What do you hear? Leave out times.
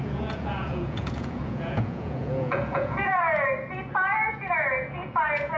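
Voices talking.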